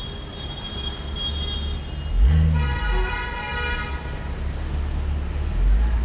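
A vehicle horn sounds one honk lasting about a second and a half, a little under halfway through, over a steady low rumble of traffic and wind. Before it, a thin high squeal comes and goes.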